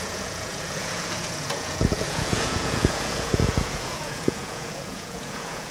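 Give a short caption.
Police van engine idling steadily.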